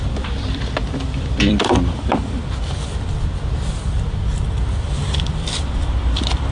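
A short clatter and a sharp click about one and a half seconds in, over a steady low rumble, as test gear is handled.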